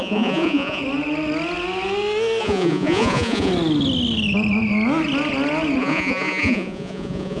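Sport motorcycle engine revving up and down again and again, its pitch rising and falling as the stunt rider works the throttle. A high whine runs above the engine throughout and slides lower about halfway through.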